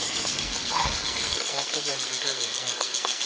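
Insects chirring in a steady, rapid, even pulse, high-pitched, with a faint murmur of a voice in the second half.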